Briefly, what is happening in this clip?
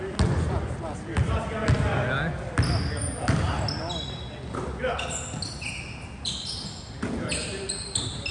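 Basketball game in a gym: a ball bouncing on the hardwood floor, sneakers squeaking in short bursts, and players calling out, all echoing in the large hall.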